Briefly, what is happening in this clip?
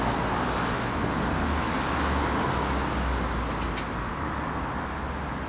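Steady city road-traffic noise: a continuous hum of passing cars with a low rumble.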